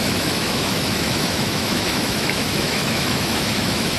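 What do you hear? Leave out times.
Steady rush of floodwater pouring over a concrete weir spillway.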